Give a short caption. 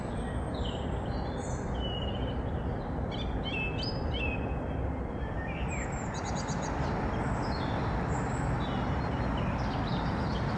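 Small birds chirping and twittering on and off over a steady low background hum of outdoor noise.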